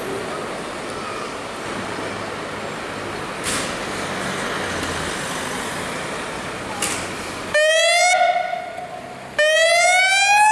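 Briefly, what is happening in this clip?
Street traffic noise.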